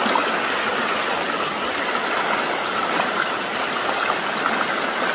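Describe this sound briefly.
A river running.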